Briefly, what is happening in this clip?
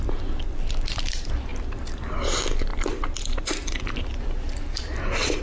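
Spicy crab being eaten: biting, chewing and crunching, with many irregular sharp clicks throughout.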